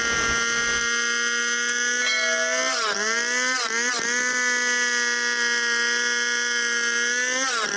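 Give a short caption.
Two-stroke Stihl chainsaw running at high revs while ripping lengthwise through a log.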